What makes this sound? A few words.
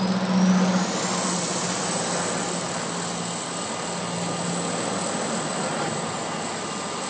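RC helicopter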